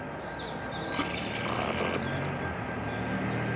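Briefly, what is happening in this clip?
Steady distant jet-engine noise with a thin steady whine from a taxiing Airbus A380 prototype.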